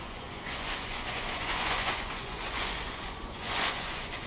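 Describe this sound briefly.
Clear plastic bag crinkling and rustling in irregular swells as hands rummage through it.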